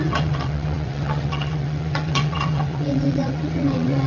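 Light plastic clicks and knocks as the housings and cartridges of a countertop three-stage water filter are handled and fitted, over a steady low hum.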